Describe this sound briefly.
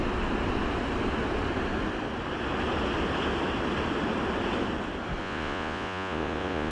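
Heavy ocean surf breaking on a beach break, a steady rush of waves and whitewater.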